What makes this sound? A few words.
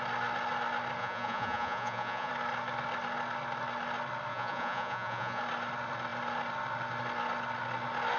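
citrus juicer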